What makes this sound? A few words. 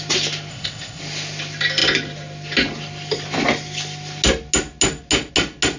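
hammer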